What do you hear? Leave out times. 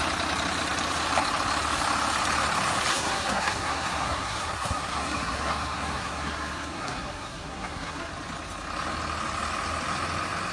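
Heavy diesel truck engine running steadily, with a few sharp clicks.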